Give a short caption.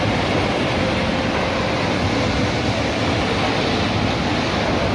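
Large mountain waterfall.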